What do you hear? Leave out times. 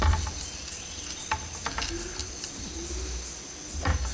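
Rattan cane being split with a parang, the blade twisted in the split to make it run along the cane.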